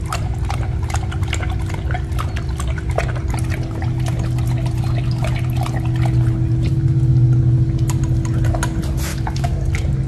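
Great Dane lapping and slurping water from a running garden hose nozzle, with irregular splashing and dripping.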